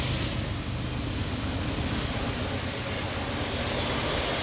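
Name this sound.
freight train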